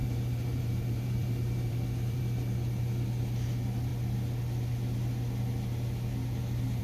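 A machine running with a steady low hum that does not change.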